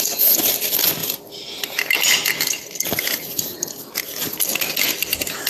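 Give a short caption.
Scattered light clicks and clinks of small hard plastic toys being handled and knocked together on a table.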